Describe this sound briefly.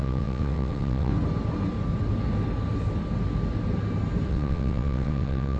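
SEPTA electric commuter train running at speed, heard from the cab: a steady loud rumble from the wheels and running gear, with a steady high-pitched whine over it.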